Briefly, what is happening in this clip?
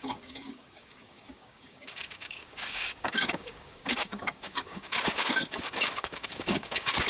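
Scattered clicks, taps and clanks of steel tubing and clamps being handled, set and tightened on a welded steel frame.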